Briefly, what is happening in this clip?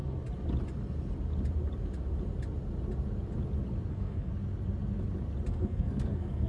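Car engine and tyre rumble heard inside the cabin while driving over a rough, unpaved dirt road, the engine's pitch rising and falling a few times, with scattered small clicks and rattles.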